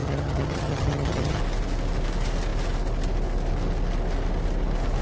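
Steady low rumble of a tour bus heard from inside its cabin, with a deep hum and faint rattles and ticks.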